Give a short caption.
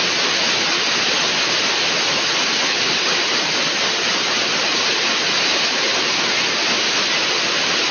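Steady, loud din of weaving looms running, an even noise with no separate beats standing out.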